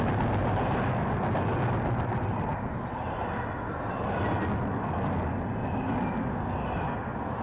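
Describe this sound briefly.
Double-stack intermodal freight train passing close by: a loud, steady rumble of steel wheels on rail, with repeated clicks and knocks from the wheels and cars going by.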